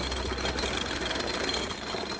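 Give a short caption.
A suitcase dragged over rough asphalt, giving a continuous clattering rattle and scrape.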